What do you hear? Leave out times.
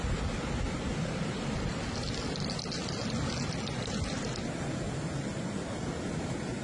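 Butter and oil sizzling in a cast-iron skillet over a campfire: a steady hiss with fine crackle.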